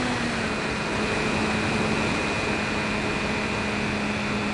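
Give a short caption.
E-flite 450 860Kv brushless electric motor spinning a 10x5 propeller on an RC trainer plane, heard from the plane's onboard camera: a steady high whine over a hiss of air.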